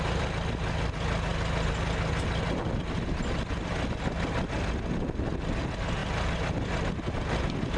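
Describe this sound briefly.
1948 Farmall H's four-cylinder gasoline engine idling steadily.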